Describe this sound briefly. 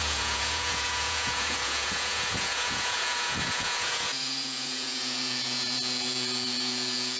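A corded drill spinning a wire wheel against a forged steel spatula, scrubbing the metal.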